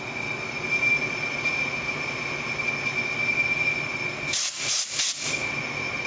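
Hardinge HLV CNC lathe boring the chamber end of a steel rifle barrel, with a steady high-pitched whine over the machine's running noise. About four and a half seconds in come three short, loud hissing bursts in quick succession.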